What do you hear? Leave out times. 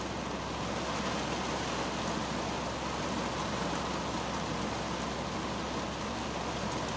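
Heavy rain falling on a 2010 Kia Cerato's windshield and roof, heard from inside the closed car: a steady, even hiss of rain with no pauses.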